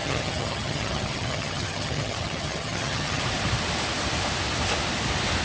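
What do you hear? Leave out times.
Heavy rain pouring down in strong, gusty wind from a passing small tornado, a steady rush of water noise.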